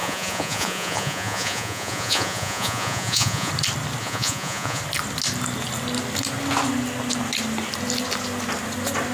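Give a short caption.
Close-up eating sounds: chewing and biting of fried bhature bread and chickpea curry (chole), with many sharp wet mouth clicks and smacks. A low steady hum runs underneath.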